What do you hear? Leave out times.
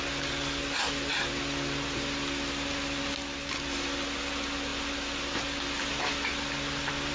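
Steady hum of a shop fan, with scattered light clicks and taps from small carburetor parts being handled on a workbench.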